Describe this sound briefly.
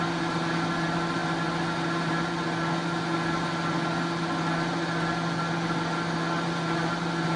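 Vitamix blender motor running steadily below full speed with a constant hum, churning heavy cream that has whipped and is now just about separating into butter and buttermilk.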